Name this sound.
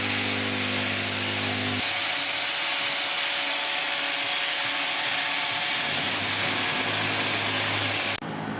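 power tool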